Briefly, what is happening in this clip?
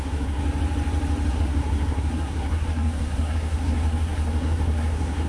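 2019 Ram 1500 Laramie pickup idling steadily after a remote start, a low even hum.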